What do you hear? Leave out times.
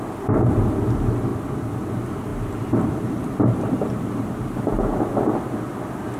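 Distant fireworks salute shells bursting from about 7 km away, heard as a series of dull booms that each trail off in a low rumble like thunder.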